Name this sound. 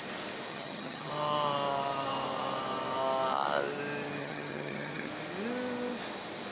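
voice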